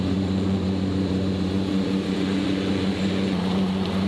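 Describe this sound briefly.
John Deere 1025R compact tractor's three-cylinder diesel running steadily at working speed, with the mower deck and leaf-collection bagger running as it mows up leaves.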